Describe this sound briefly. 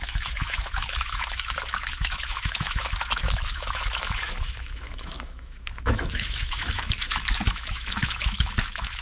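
Water trickling and pouring steadily.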